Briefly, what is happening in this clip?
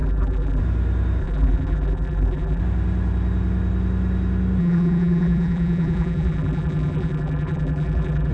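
Freightliner Classic XL semi truck's diesel engine running while driving, heard from the cab as a steady low drone.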